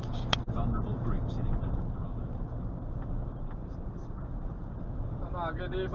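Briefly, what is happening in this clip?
Steady low hum of a lorry's engine and road noise heard inside the cab.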